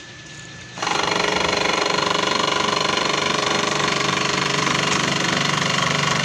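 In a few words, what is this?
hydraulic press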